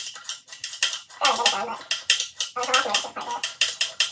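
Irregular metallic clinks and taps of hand tools and engine parts as a cylinder head is being taken apart, with a voice talking indistinctly at times.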